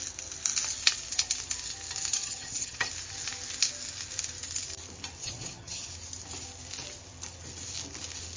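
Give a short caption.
Bell pepper pieces frying in oil in a frying pan with a loud, steady sizzle, and scattered sharp pops and clicks as they are turned.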